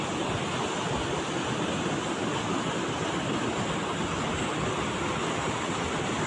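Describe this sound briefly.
Waterfall water cascading down a rocky chute into a pool.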